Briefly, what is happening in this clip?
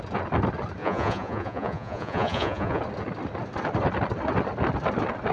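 Travel noise from inside a moving vehicle: a steady rush of road and wind noise with frequent rattles and knocks throughout.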